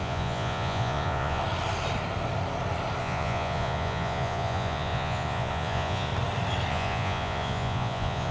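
Komatsu crawler dozer running as it pushes a pile of earth with its blade: a steady, low diesel engine drone, with a few faint, short high squeaks.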